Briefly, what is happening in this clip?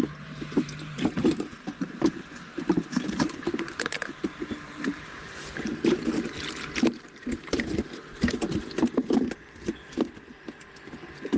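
Water glugging and splashing as it is poured from a plastic jerrycan into a plastic live-bait bucket, with knocks and scrapes from the plastic containers being handled.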